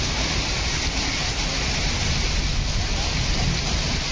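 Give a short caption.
Heavy rain mixed with hailstones pelting a concrete rooftop terrace: a loud, steady, dense hiss.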